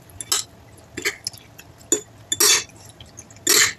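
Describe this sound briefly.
Metal fork and spoon clinking against a glass bowl while tossing grilled red pepper strips: about a dozen short, sharp taps at uneven intervals.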